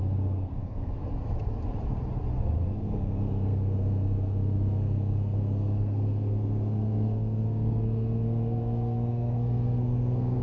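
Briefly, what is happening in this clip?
Triumph GT6 Mk2's straight-six engine heard onboard, pulling up a mountain road.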